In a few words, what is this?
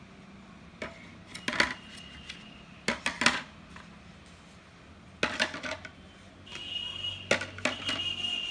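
toy rings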